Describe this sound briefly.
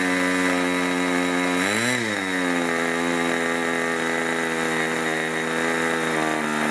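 Irvine 40 MkII two-stroke model glow engine with a 10x6 propeller running at high speed, about 12,300 rpm.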